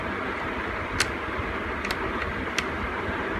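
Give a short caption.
Sparse, sharp metallic clicks and taps, about eight at irregular intervals, as a hinge arm is moved by hand in a steel checking fixture, over a steady background hiss.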